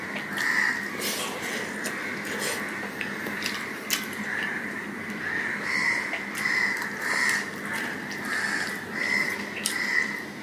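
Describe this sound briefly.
Close-up eating sounds: wet chewing and lip smacks, with fingers mixing rice and curry on a plate, giving many short clicks and squelches. Under them runs a steady high-pitched tone that swells and fades.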